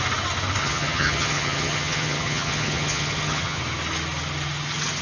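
An engine running steadily: a low pulsing hum under a constant hiss, with a brief knock near the end.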